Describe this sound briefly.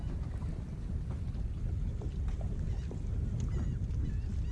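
Wind buffeting a GoPro microphone, with water lapping at a small aluminium boat's hull.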